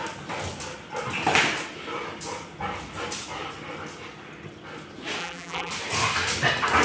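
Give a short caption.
Two golden retrievers play-fighting: irregular dog vocalizations in bursts.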